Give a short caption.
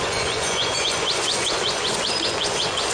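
Outdoor summer ambience: a steady insect hum.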